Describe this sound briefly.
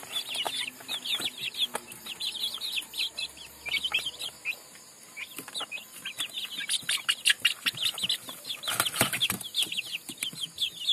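Young native (nadan) chickens peeping and chirping non-stop in quick, high-pitched calls, with a few longer falling calls.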